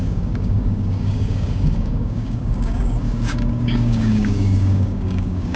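Someone eating saucy chicken nachos with a plastic fork: wet, squishy chewing with scattered small clicks and scrapes of the fork against the cardboard box.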